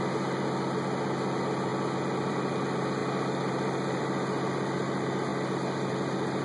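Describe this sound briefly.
Caterpillar 3412 V12 diesel engine running steadily at constant speed, driving a generator whose output is being set to 60 Hz and 480 V.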